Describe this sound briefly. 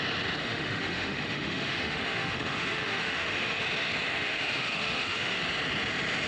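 Twin jet engines of a Brussels Airlines Airbus A320 at taxi power: a steady whine and rush that grows a little louder as the aircraft comes closer.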